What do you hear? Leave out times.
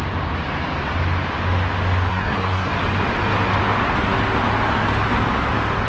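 City street traffic.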